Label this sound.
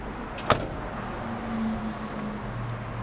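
car door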